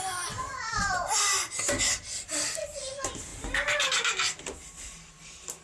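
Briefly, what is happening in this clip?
Children's voices calling out and squealing with high, sliding pitches, mixed with knocks and bumps as a child crawls through a plastic play-structure tube.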